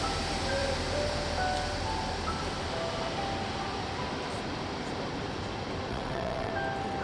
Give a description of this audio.
Gare de Lille Flandres - Département du Nord, Ambiance intérieure, ZOOM H3VR